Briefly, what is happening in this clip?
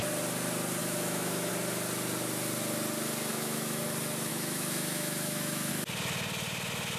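Small petrol engine of a Westermann ride-on yard machine running steadily under work. Its pitch and tone change abruptly several times.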